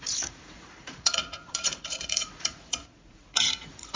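Ratcheting wrench clicking in several short runs as it turns the nut on an all-thread puller, drawing the rocker arm shaft out of a small Yamaha four-stroke cylinder head.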